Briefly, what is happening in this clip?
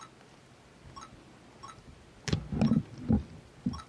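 Handheld camcorder being handled and its touchscreen pressed.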